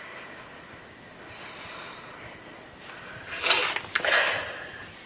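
Two short sniffs or breaths through the nose, about half a second apart, a little after the middle, over quiet room tone.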